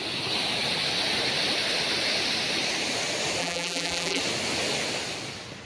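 Steady rush of flowing river water, turning to a quieter rush about five seconds in.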